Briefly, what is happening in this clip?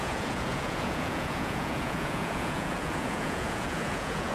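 Mountain stream cascading over boulders in small waterfalls: a steady rush of water.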